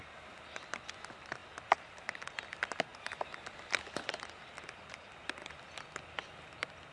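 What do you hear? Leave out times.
Rain falling.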